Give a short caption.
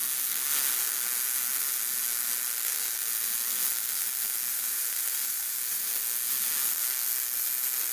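Wire-feed welder's arc sizzling steadily without a break as it lays a bead on square steel tubing.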